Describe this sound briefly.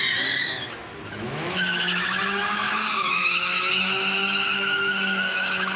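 Drift car engine held high in the revs while its tyres squeal through a long slide.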